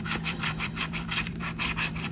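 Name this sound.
scratch-off ticket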